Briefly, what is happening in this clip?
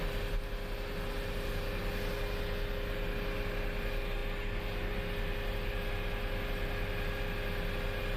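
A boat's engine running at a steady speed, a constant drone with an unchanging hum.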